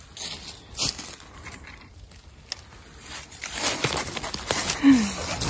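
Footsteps through dry leaf litter and twigs, with crackling and rustling of undergrowth, growing louder in the second half and ending with a heavier thump.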